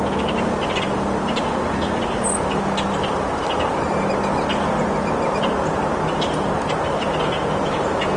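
Strong wind rushing steadily through bare trees, with short bird chirps scattered throughout and a faint low hum underneath.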